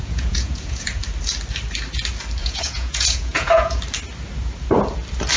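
Scissors cutting the tops off Japanese Pokémon card booster pack wrappers: a faint, irregular series of short snips.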